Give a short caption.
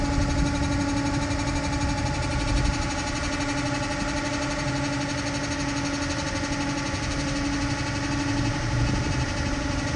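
Steady mechanical whir of a cable-hauled people mover's hauling cable running over its guideway sheave wheels, with several steady tones, over a low rumble of wind on the microphone.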